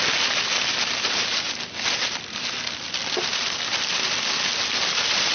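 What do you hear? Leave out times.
Plastic bag crinkling and rustling as shredded polyethylene tarp scraps are shaken out of it into a tin can.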